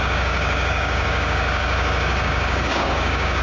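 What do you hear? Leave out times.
A stationary engine being turned over by hand.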